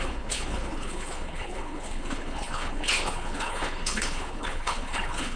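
A person eating fried chicken and rice by hand: chewing and mouth smacking, with irregular small clicks.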